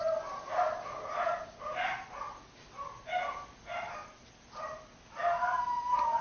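A dog whining and yipping in short pitched calls, about two a second, with one longer whine near the end.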